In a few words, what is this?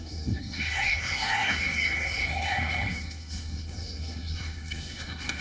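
animal call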